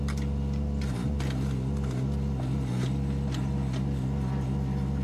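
A 1.5-tonne mini digger's diesel engine running steadily while the arm and bucket dig, its note wavering slightly as the load changes. A few light clicks and scrapes sound over it.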